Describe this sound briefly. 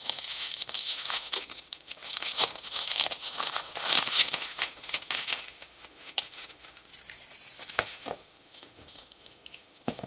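Foil wrapper of a chocolate surprise egg crinkling and tearing as it is peeled off by hand.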